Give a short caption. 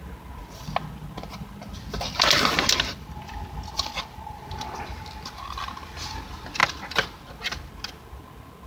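Plastic food wrapper crinkling as a packaged tortilla wrap is unwrapped.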